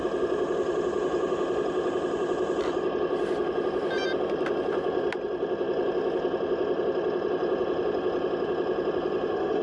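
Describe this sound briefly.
Engine sound of a 1:16 scale RC military model running steadily.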